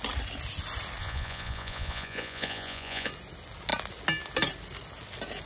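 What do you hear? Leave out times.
Soya-chunk muitha dumplings shallow-frying in hot oil in a metal kadai, a steady sizzle.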